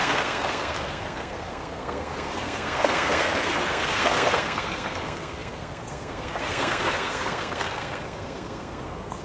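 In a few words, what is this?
ocean waves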